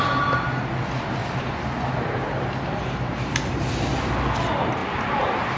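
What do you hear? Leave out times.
Tire-shop work noise.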